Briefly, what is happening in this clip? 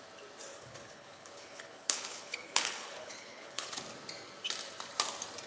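Badminton rally: rackets striking the shuttlecock back and forth in a string of sharp hits.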